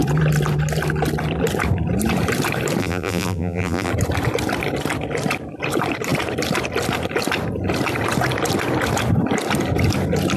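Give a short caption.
Large dog lapping water from a puddle.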